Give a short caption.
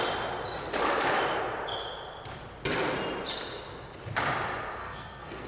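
Squash rallies: the rubber ball cracks off racquets and the court walls, each hit echoing in the enclosed court, with court shoes squeaking on the wooden floor.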